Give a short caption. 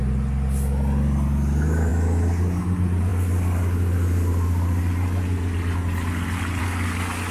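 Off-road 4x4 engines pulling through deep water at low speed, with water splashing around the tyres.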